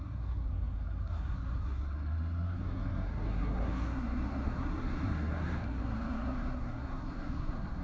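2021 Triumph Tiger 900 GT Pro's inline three-cylinder engine accelerating hard from a standstill. It rises in pitch through first gear, makes a brief clutchless quick-shifter upshift about five and a half seconds in, then climbs again in second gear.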